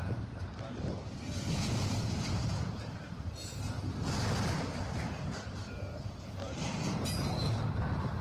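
Double-stack intermodal well cars rolling past close by: a loud, steady rumble of steel wheels on rail that swells and eases as the trucks go by, with a few brief high wheel squeals.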